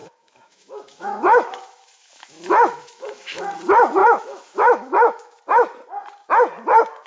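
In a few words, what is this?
animal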